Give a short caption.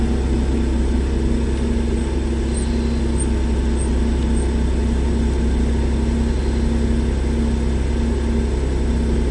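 2009 Chevy Traverse's V6 direct-injection engine at a steady fast idle of about 1,300 rpm just after start-up. The engine sets intake cam timing code P0011, which the technician thinks could be an oil control solenoid not controlling the cam phaser, letting the phaser get loose.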